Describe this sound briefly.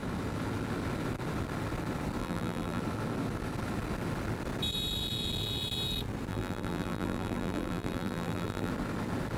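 Steady engine, road and wind noise from riding a motorcycle on a highway, broken by a high vehicle horn blowing in five short blasts.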